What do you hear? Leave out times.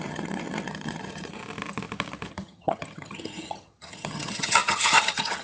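Biting and chewing a thin sheet of frozen blue-tinted ice, close to the mouth: many sharp cracks and crunches in quick succession, with denser stretches of grinding as the pieces are chewed.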